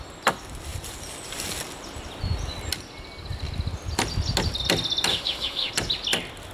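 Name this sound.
hatchet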